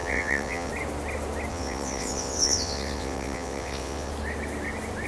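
Outdoor ambience: a steady background hiss and low hum with small birds chirping, short repeated notes throughout and a brief higher, falling twitter about two seconds in.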